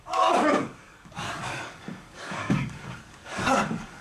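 A man groaning and gasping as he acts out dying: four cries about a second apart.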